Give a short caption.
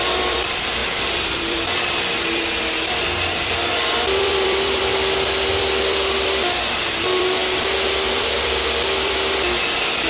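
Table saw running and cutting through a thin plywood sheet: a loud, steady whir whose pitch wavers as the blade is loaded.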